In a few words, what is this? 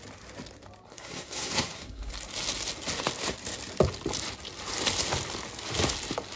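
plastic bag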